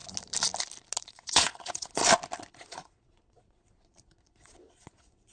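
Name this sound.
card pack wrapper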